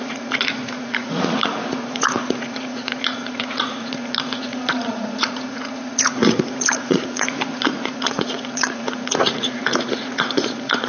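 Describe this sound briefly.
A person chewing and biting into a slice of pizza close to the microphone, with many short, irregular mouth clicks and crunches of the crust. A steady low hum runs underneath.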